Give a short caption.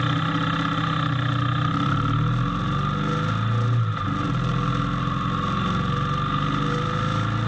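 Motorcycle engine running under way, heard from an action camera mounted on the bike.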